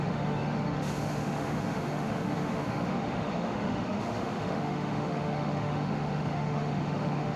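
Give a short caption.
Hong Kong MTR M-Train electric multiple unit standing at a platform, humming steadily. Its doors close, and it pulls away with a whine that rises in pitch as it accelerates.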